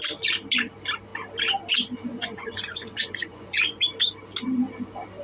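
Budgerigars chirping: a quick run of short, high chirps, several a second, busiest in the first second and thinning out near the end.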